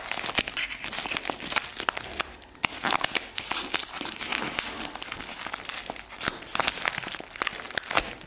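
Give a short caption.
Yellow padded mailer envelope being torn open and crumpled by hand.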